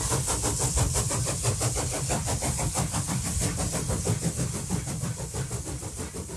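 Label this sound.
engine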